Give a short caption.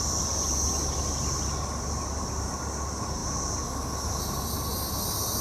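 Chorus of Brood XXIII 13-year periodical cicadas (Magicicada) singing in the trees.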